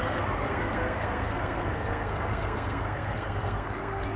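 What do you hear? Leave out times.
Bombardier TRAXX electric locomotive running with a steady low hum as it rolls in slowly and stands.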